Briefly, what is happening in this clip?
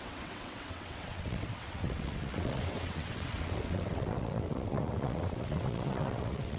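Small waves breaking and washing on a sandy shore, with wind buffeting the microphone.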